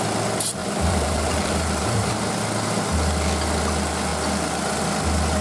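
Daihatsu Tanto L375S's small three-cylinder engine idling, its low hum coming and going in stretches of a second or two. A brief hiss comes about a second in.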